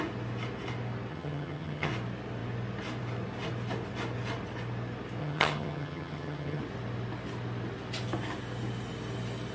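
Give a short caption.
Metal spatula tapping and scraping on the steel cold plate of a rolled-ice-cream pan as it works a sheet of ice cream, with scattered sharp clicks.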